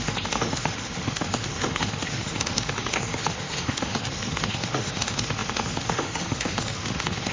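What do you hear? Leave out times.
Steady rain with a fire crackling: an even hiss sprinkled with frequent small pops and ticks.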